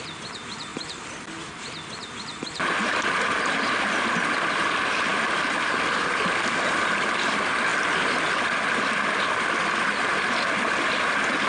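Shallow river riffle flowing, a steady rush of running water that gets suddenly louder about two and a half seconds in. Before that the water is faint, with a few short runs of high, repeated chirps.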